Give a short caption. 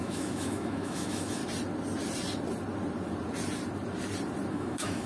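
Marker pen scratching faintly on paper as an answer is written.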